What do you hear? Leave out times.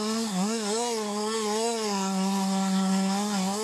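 Two-stroke chainsaw cutting into the trunk of a large anjili (wild jack) tree. The engine is held at high revs, its pitch dipping again and again as the chain bites into the wood.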